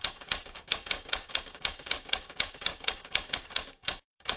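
Typewriter keys striking in a quick, even run, about five strokes a second, with one last stroke after a short pause near the end.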